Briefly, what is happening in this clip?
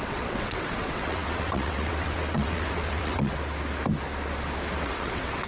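Steady rushing of a shallow creek flowing over stones, with scattered sharp snaps and cracks of small dead twigs being broken off for firewood.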